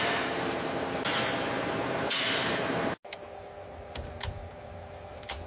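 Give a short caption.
Heavy metal clangs.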